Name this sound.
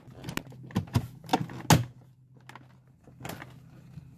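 vent bezel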